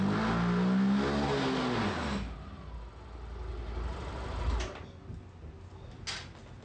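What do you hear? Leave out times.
Yamaha NMAX125 scooter's single-cylinder engine revving up and back down several times, its pitch gliding, with the newly fitted CVT pulley set and belt.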